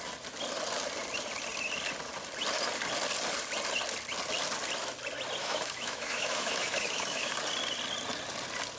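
Radio-controlled truck driving fast on gravel: its motor whines up and down in pitch over several passes as it speeds up and slows, with its tyres crunching and spraying gravel.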